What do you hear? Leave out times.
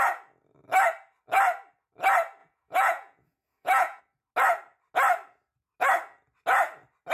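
Piebald dachshund barking over and over for attention.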